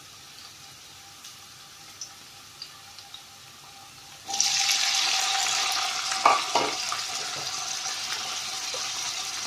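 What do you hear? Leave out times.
Garlic frying in oil in a pot with a faint sizzle.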